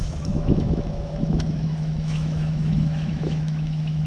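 Steady low hum of a boat's motor setting in about one and a half seconds in, with wind rumbling on the microphone and a few light clicks and knocks.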